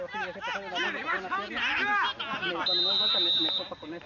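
Players' voices shouting across the pitch, then about three seconds in a referee's whistle blows one steady, shrill blast lasting just under a second, the signal that the free kick may be taken.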